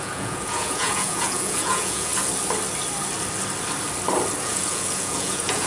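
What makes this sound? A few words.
frying pan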